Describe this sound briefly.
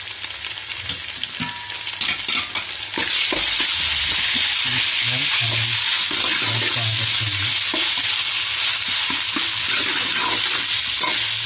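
Onions, green chillies and fresh herbs sizzling in hot oil in a metal pot while being stirred, with frequent scrapes and knocks against the pot.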